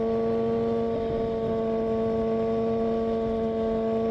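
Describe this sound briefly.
Suzuki GSX-R 1000's inline-four engine under way.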